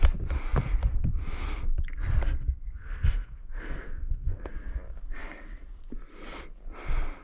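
Hard, rapid breathing of a hiker exerting himself while scrambling over steep rock, each breath in and out following closely on the last. Sharp clicks and scrapes from the climb are scattered among the breaths.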